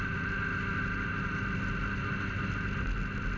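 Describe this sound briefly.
Road vehicle moving at a steady cruising speed, heard from on board: an engine drone with tyre and road noise and a steady high whine over it.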